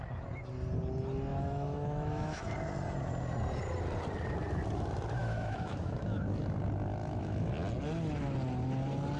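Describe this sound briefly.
Toyota GR Yaris's turbocharged three-cylinder engine revving hard through the gears, its pitch climbing and dropping repeatedly as the car is thrown through tight corners, with tyres squealing and skidding in places.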